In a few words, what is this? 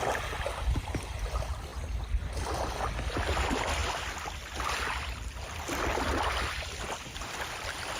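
waves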